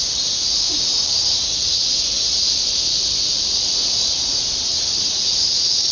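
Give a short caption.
Steady, high-pitched, pulsing drone of a cicada chorus in summer trees.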